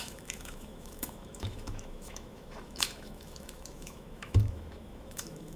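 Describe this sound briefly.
Close-miked eating of mutton curry and rice by hand: wet chewing and mouth smacks with many small sharp clicks. A few short low knocks stand out.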